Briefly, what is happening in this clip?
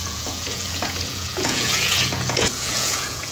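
Wooden spatula stirring and scraping chicken pieces through thick masala in an aluminium pot, the masala sizzling as it fries over a high flame.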